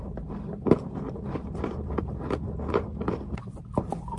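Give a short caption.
Biting and chewing of a dry, crumbly chalk-and-clay slab close to the microphone: a dense, irregular run of sharp crunches and crumbling snaps.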